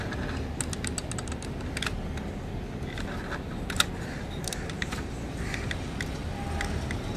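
Small sharp clicks and taps of a diecast model SUV being handled, its opening doors clicking as they are moved. There is a quick run of clicks about half a second in, with louder single clicks scattered through.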